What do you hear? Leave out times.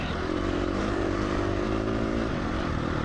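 Dirt bike engine running under changing throttle on a gravel trail.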